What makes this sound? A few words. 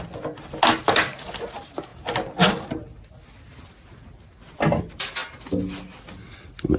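ratchet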